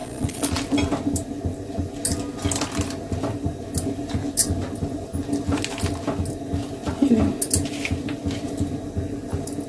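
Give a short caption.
Fresh whole spinach leaves being handled and put into a pot of water: soft rustling with scattered light clicks, over a steady low hum.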